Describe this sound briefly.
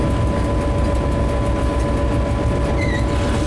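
Diesel locomotive running steadily along the line, heard from inside its cab: a heavy, even engine rumble with a steady whine held over it.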